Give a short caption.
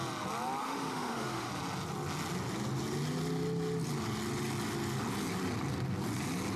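Several demolition-derby pickup truck engines revving hard at once, their pitches rising and falling over each other as the trucks push and spin their wheels in the dirt.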